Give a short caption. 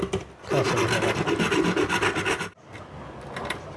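Flat metal hand file scraping rust off a rusted metal terminal in a rice cooker's base, so that it makes good electrical contact.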